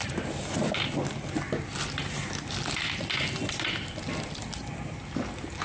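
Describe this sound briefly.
A hand stirring and scooping a pile of slate pencil sticks in a plastic bag: the sticks click and clatter against each other while the plastic crinkles.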